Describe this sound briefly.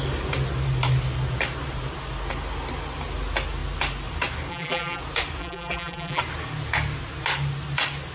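Steel spoon clicking and scraping against a ceramic plate while stirring a dry spice and flour mix.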